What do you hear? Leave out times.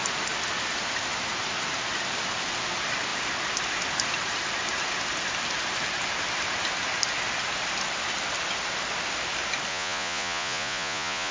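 Heavy rain pouring steadily, with scattered sharp ticks standing out from the hiss.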